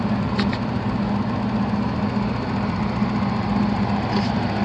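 Motorized attic ventilation fan running with a steady low hum, with a couple of faint ticks about a second apart early on.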